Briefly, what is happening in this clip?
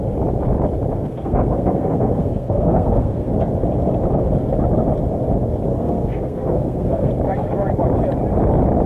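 Steady low rumble of wind buffeting the microphone on an open boat, with water noise underneath and faint voices now and then.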